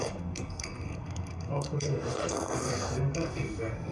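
A spoon clinking against a dish several times in short, separate clicks, with a brief hissing scrape in the second half.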